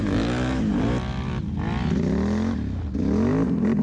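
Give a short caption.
ATV engine under way, its pitch rising and falling repeatedly as the throttle is worked.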